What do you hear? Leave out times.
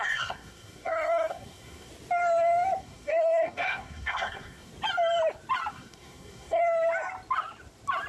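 Hunting beagle giving tongue on the hunt for a small Indian civet (dedes).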